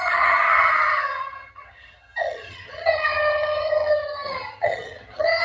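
A child crying in long, high-pitched wails, one after another with short breaks between them.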